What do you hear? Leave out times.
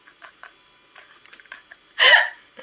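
People laughing in short bursts.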